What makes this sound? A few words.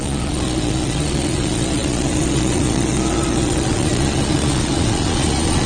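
truck engine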